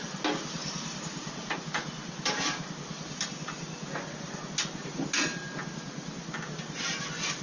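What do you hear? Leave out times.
An egg scramble with potatoes, onions and peppers sizzling steadily on a flat-top griddle, while a metal spatula scrapes and clacks against the cooktop about a dozen times at irregular intervals as the eggs are stirred.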